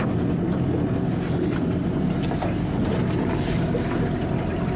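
Small metal fishing boat's motor running steadily while the boat is under way.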